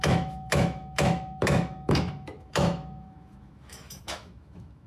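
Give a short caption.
Steel hammer blows on a pickle fork, driving it in to split an Opel GT's front ball joint from the steering knuckle.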